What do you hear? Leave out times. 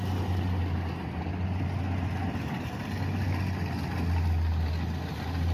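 Kubota combine harvester running while cutting and threshing rice: a steady low engine hum under a wide wash of machine noise.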